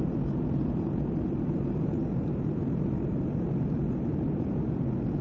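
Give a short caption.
Steady cabin noise of a jet airliner in cruise, heard inside the cabin: an unbroken low rumble of engines and rushing air.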